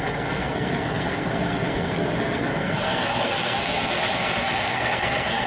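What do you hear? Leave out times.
HO-scale model diesel locomotive's engine sound running steadily as the model train rolls.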